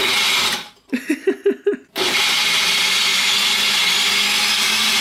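Countertop blender crushing Bastogne biscuits into crumbs. It gives a short burst, then about five quick pulses, each spinning up in pitch, and then runs continuously, grinding steadily.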